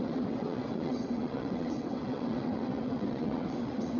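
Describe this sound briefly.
Loaded coal train's cars rolling steadily past, a continuous rumble of steel wheels on rail.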